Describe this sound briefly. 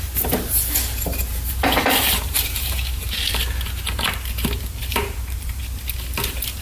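Light rustling and scattered plastic clicks of a taped wiring harness in split loom being handled and fed under the intake tubing to an intake air temperature sensor.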